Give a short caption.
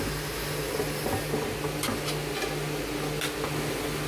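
Clicks and knocks from the opened stereo system's metal and plastic chassis being handled on a workbench.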